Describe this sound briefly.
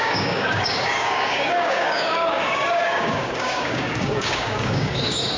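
A basketball dribbled and bouncing on a hardwood gym floor during live play, with sneakers squeaking and spectators and players shouting, all echoing in the gym.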